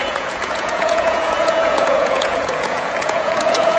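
Theatre audience applauding, with a steady held tone running beneath the clapping.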